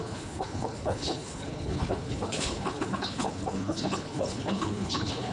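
A flock of Silkie chickens clucking, with many short calls overlapping.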